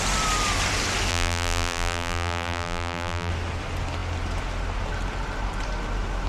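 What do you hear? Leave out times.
Rush-hour road traffic on a wet street in the rain: a steady low engine rumble under a constant hiss of tyres on wet road.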